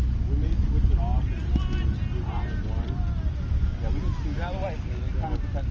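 Wind rumbling on the microphone, with voices calling out now and then across the field.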